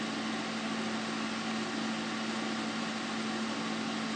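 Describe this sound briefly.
Steady machine hum with a constant hiss.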